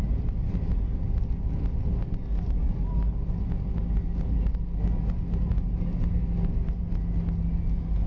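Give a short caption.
Cabin noise inside an Airbus A320 moving on the ground after landing: a steady low rumble with a faint engine whine on a few held tones.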